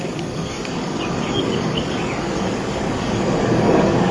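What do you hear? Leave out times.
Steady rain falling, with low rumbles swelling and fading several times. Birds chirp now and then.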